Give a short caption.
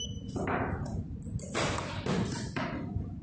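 Handling noises from a replacement phone screen assembly being lifted off a screen tester and turned over on a workbench: a run of rustles and light knocks, with a few brief faint high tones.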